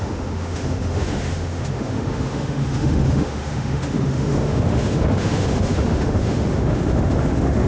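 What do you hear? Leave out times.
Motorboat underway: the engine's steady low drone under heavy wind buffeting on the microphone.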